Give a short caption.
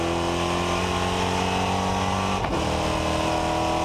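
V8 engine of a NASCAR Whelen Euro Series stock car heard from inside the cockpit, pulling hard and rising in pitch with upshifts.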